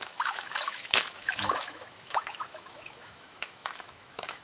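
Shallow stream water stirred by hands groping along the bottom: small irregular splashes and trickles, with a sharp click about a second in.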